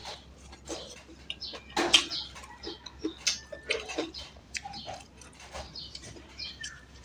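A person eating rice and fish by hand: wet chewing and lip smacking heard as a run of short clicks and smacks, the loudest smack about two seconds in.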